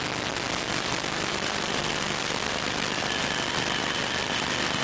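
Steady, even hiss with no rhythm, with two faint high steady tones coming in about two seconds in.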